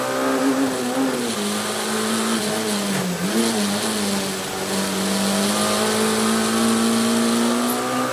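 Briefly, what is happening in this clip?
Peugeot 106 rally car's four-cylinder engine heard from inside the cabin.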